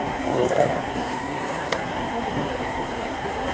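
Low, steady background hiss and hum of a room microphone, with a single faint computer-keyboard click about one and a half seconds in.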